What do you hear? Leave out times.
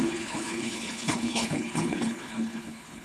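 RegioJet passenger coaches rolling past on the track, wheels clicking irregularly over the rail joints. The sound fades away as the last coach passes and the train moves off.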